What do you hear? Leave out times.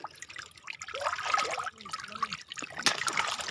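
Shallow seawater over a rocky reef flat splashing and sloshing in irregular bursts.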